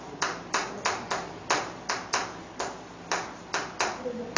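Chalk writing on a chalkboard: a quick run of short taps and scratches as each stroke of the letters lands, about four a second.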